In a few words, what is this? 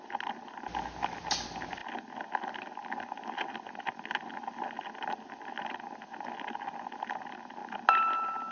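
room ambience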